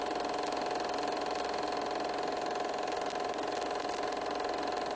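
Film projector running, a steady mechanical whir with a constant tone and a few faint clicks, starting to fade near the end.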